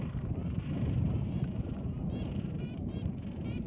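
Wind buffeting the microphone over the steady rush of surf on the beach. From about halfway through, a run of short, high chirping bird calls comes in quick succession.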